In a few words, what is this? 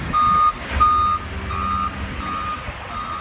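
backup alarm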